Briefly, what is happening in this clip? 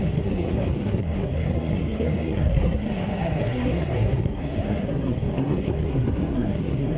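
Ducati Multistrada 1200S's L-twin engine running at cruising speed on the open road, mixed with steady wind rush over the bike-mounted camera.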